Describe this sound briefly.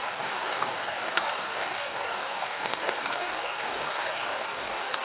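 A stream running steadily, with a few sharp clicks standing out over it now and then.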